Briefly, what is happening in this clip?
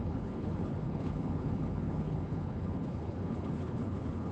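Ford shuttle bus driving along at road speed, heard from inside the passenger cabin: steady engine and road noise with a thin constant whine.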